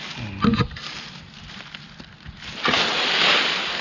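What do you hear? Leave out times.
Dry leaf litter rustling and crackling as it is raked back.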